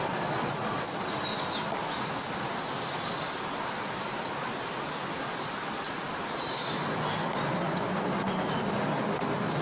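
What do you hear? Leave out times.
European hornets buzzing at their nest in a tree hollow, the low hum of their wings coming and going as they fly in and out. Short high bird chirps sound throughout over a steady outdoor hiss.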